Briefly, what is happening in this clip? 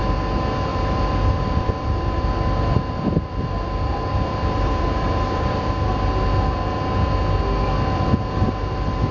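Steady drone of ship engines with a few held tones above it, over a low rumble of wind and water.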